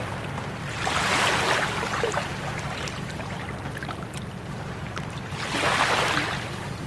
Water in Port Racine, the littlest harbor in France, Zoom H6
Saint-Germain-des-Vaux, France, 8 December 2015